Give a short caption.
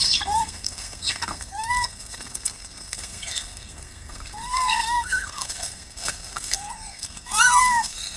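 Rhesus macaques giving short, arched, squeaky coo calls, one after another in clusters.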